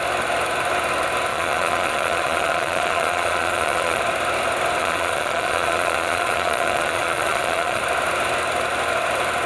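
Reel-to-reel film projector running, a steady, unchanging mechanical whir.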